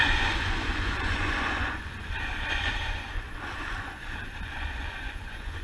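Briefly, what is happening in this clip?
Snowboard sliding fast over snow.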